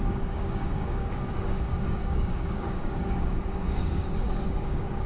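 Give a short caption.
Interior running noise of an E129 series electric train on freshly ground long rail.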